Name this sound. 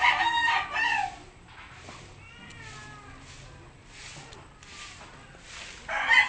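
rooster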